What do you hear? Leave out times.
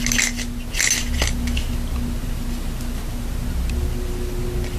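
Scattered light metallic clicks and scrapes of AR-15 parts being handled while a cleaning patch is run through the upper receiver, over a faint steady low hum.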